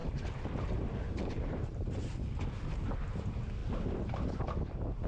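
Wind buffeting the microphone of an action camera on a mountain bike rolling down a dirt jump trail, over a steady low rumble from the tyres on dirt. Frequent short knocks and rattles from the bike bouncing over bumps.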